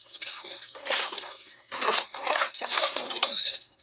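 Metal spatula stirring and scraping a thick tomato and onion masala in a metal pressure cooker pot, in several separate strokes from about half a second in.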